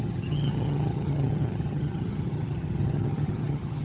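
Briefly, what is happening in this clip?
Road traffic on a busy street below.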